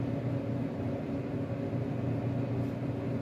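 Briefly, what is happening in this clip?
A steady low machine hum, like a fan or small appliance motor running.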